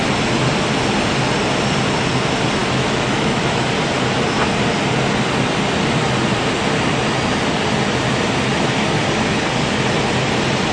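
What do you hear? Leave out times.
Steady rushing cockpit noise of an Airbus A319 on final approach: airflow and the jet engines at approach power. A few brief louder crackly bursts come late on.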